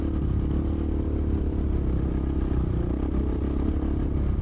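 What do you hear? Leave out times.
Dirt bike engine heard from on the bike, running loud and steady under load. The pitch rises and falls as the throttle opens and closes.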